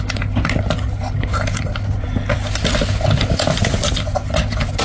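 Light, irregular clicks and rubbing as the rubber boot of a new HT lead is wiggled and pressed onto a distributor cap tower, working it toward seating.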